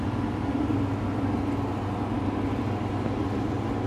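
A steady mechanical hum with a constant low drone and an even hiss, unchanging throughout.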